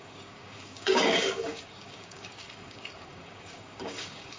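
A steel spoon scraping and knocking against a steel kadhai, loudest once about a second in, with a fainter scrape near the end.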